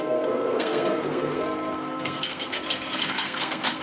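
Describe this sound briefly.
Coins clinking and clattering on the metal playfield of an arcade coin pusher machine as they are dropped in, a run of many sharp small metallic clicks, over a steady electrical hum.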